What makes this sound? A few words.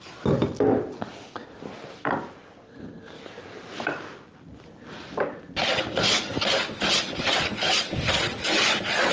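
hand plane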